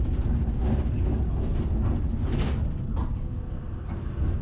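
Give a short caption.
A1 class tram rumbling along its rails, heard from inside the cab.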